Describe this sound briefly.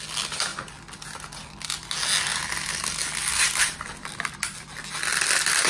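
Clear plastic blister pack being cut and prised off its cardboard backing with a folding knife.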